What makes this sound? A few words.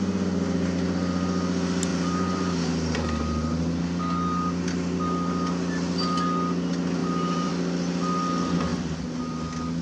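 excavator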